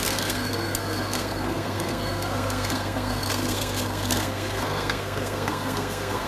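Desktop 3D printer running with a steady mechanical hum while filament is loaded into it, with a few light clicks of handling.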